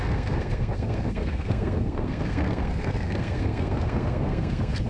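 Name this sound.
wind noise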